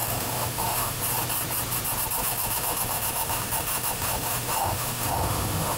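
Black felt-tip marker scribbling quickly back and forth on paper to fill a small circle in solid black: faint, with a fast run of short strokes, several a second, thickest in the middle.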